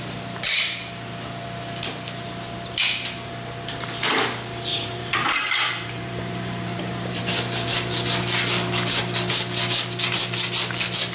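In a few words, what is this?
hoof rasp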